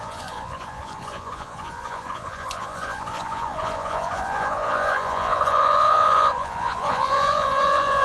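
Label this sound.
chicken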